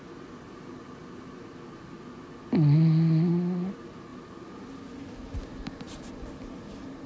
My dog is adorable whether she's sleeping or awake.